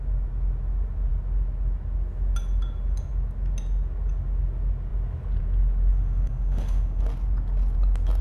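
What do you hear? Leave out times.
A metal spoon and chopsticks clink against a ceramic bowl a few times, each clink ringing briefly.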